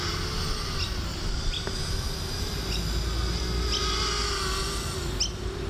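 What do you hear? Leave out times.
Motors and propellers of a 210-size carbon-fibre FPV racing quadcopter buzzing in flight, the hum wavering up and down in pitch as the throttle changes. Short bird chirps break in now and then.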